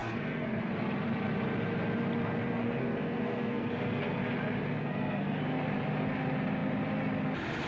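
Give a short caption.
City street traffic: a steady rumble of car engines with car horns honking many times, some single longer blasts and some quick runs of short toots.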